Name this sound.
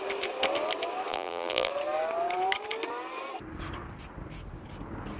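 knife chopping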